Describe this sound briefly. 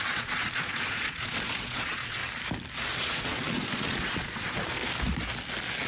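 Clear plastic wrapping crinkling and rustling as it is handled and pulled off a handbag, with a few sharp crackles.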